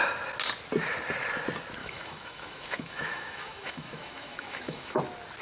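A few light clicks and taps as a spice tin's lid is opened and set down on a wooden board, with faint handling noise between.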